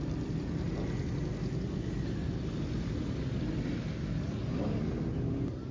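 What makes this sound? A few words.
car siren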